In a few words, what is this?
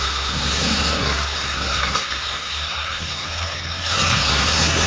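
wheel loader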